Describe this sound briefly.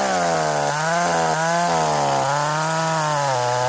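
Lightly ported, muffler-modded Echo CS330T top-handle two-stroke chainsaw, tuned slightly rich.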